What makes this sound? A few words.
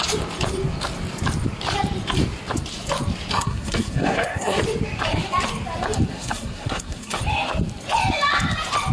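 footsteps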